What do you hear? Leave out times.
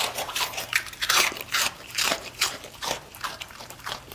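Dog crunching and chewing dry toasted bread rusks in a run of sharp crunches.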